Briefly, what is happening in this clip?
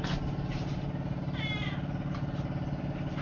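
A motor engine running steadily at idle, a low even drone.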